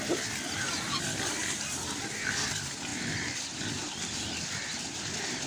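A large herd of pigs grunting as they forage, making a dense, steady chorus with a few short higher calls scattered through it.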